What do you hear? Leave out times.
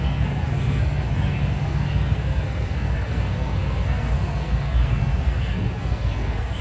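Steady rush of a shallow river flowing over rocks, with a low rumble under it and scattered short bird chirps.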